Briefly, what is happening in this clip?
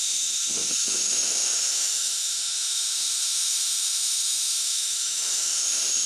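Zip line trolley pulleys running along a steel cable at speed: a steady high hiss with a faint whine that slowly falls in pitch.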